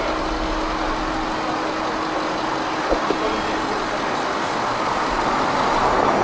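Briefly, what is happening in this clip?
Steady city street traffic hum.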